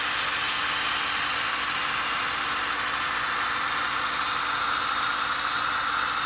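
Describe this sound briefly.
Onboard sound of sound-equipped HO scale model diesel locomotives under way: a steady engine sound from the small decoder speakers.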